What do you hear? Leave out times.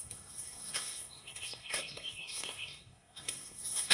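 Rustling and brushing through grass with scattered clicks.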